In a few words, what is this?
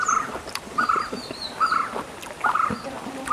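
animal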